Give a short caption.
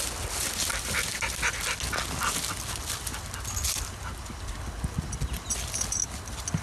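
Young Kangal dogs moving and jostling on grass and loose stones: scattered paw steps and scuffs.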